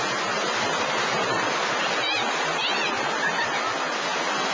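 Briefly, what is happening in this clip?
Steady wash and lapping of water across a wave pool, with a few brief high-pitched calls from somewhere around the pool.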